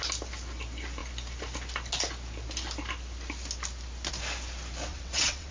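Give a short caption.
Eating sounds: fried quail being torn apart by hand and chewed, a scatter of about half a dozen short, sharp crackles and clicks with quiet stretches between, over a steady low hum.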